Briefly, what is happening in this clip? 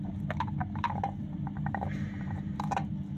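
Hotpoint Ariston front-loading washing machine with its drum at rest between cycles: a steady low hum with water gurgling and scattered drips and ticks, typical of the drain pump emptying the drum before the final spin.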